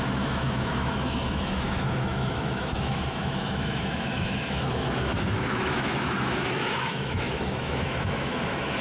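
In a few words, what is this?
motor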